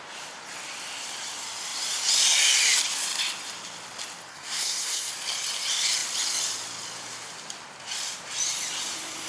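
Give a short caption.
An Arrma Senton RC truck's electric motor whining as it accelerates and runs at speed.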